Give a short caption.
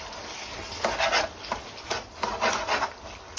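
Sliced sponge gourd and egg sizzling in a stone-coated nonstick frying pan.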